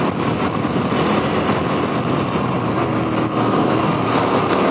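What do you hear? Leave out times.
Steady road and engine noise from inside a moving vehicle on a highway.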